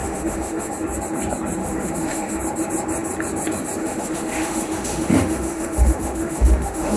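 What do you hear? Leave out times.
Colour pencil scribbling on paper, a steady scratchy rubbing of quick back-and-forth shading strokes.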